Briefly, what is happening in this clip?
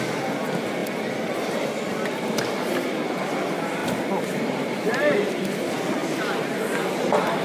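Indistinct crowd chatter and voices echoing in a large hall, a steady din throughout.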